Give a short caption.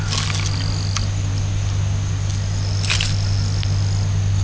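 Evening insect chorus: crickets trilling in steady high tones that start and stop, over a constant low hum, with a few light clicks of handling.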